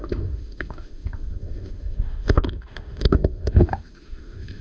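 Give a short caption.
Water sloshing and gurgling around a small boat.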